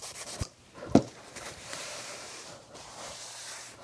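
A gray Scotch-Brite pad scrubbing the painted metal top of a machine in quick back-and-forth strokes, which stop within the first second. A short knock follows about a second in, then faint soft rubbing as a rag wipes the surface.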